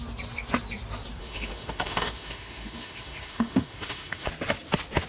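Wooden poles being rammed down into holes in loose dirt: a run of sharp thuds, roughly three or four a second, in the last two seconds, after a single knock earlier. Birds chirp faintly in the background before the thuds start.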